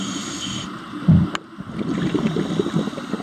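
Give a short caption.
Scuba diver breathing through a regulator underwater: a short hiss on each inhale.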